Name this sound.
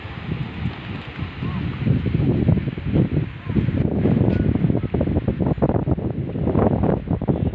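wind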